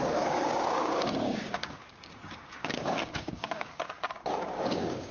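Skateboard wheels rolling on a skatepark ramp and tarmac, broken by several sharp clacks as the board and rider hit the ground in a slam.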